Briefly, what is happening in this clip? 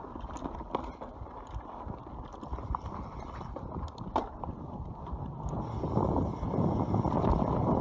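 YT Capra mountain bike riding fast down a dirt forest trail: the tyres rumble over the ground while the chain and frame rattle in scattered sharp clicks and clacks.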